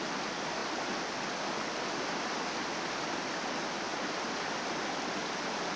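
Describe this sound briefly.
Rushing mountain stream cascading over rocks: a steady, loud rush of white water.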